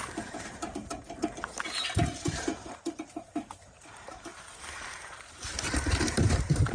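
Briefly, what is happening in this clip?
Sweet potatoes being piled into the metal pan of a hanging scale, knocking and rustling against the metal in several short spells.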